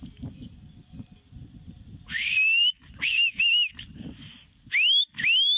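A handler's herding whistle to working sheepdogs: a series of loud rising whistle notes starting about two seconds in, one long note, two short ones, then two more quick upward sweeps near the end. A low, uneven rumble runs under it in the first two seconds.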